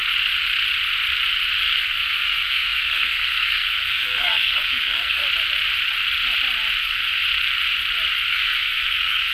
關渡里, Taipei City - Frogs sound
Frogs sound, Traffic Sound, Environmental Noise
Binaural recordings
Sony PCM D100+ Soundman OKM II + Zoom H6 MS